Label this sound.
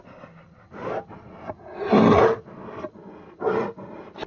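bear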